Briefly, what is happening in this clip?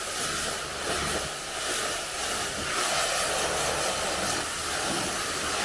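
Pressure washer jet spraying water against a car's side panels and wheel, a steady hiss as it rinses off the foam.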